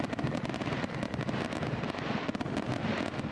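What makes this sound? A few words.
fireworks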